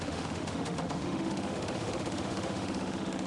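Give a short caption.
Harley-Davidson Shovelhead air-cooled 45-degree V-twin on a chopper, running under way at a steady road speed. Its exhaust is a rapid, even staccato of firing pulses.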